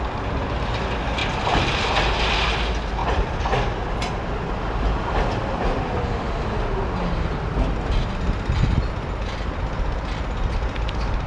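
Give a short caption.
Tatra T5C5 tram moving off and rolling past on depot track: a steady rumble of wheels and running gear.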